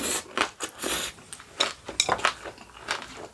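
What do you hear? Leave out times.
Close-miked eating sounds: a spoon clinking and scraping in a stone soup bowl, and kimchi being chewed and crunched, in many short irregular clicks and crunches.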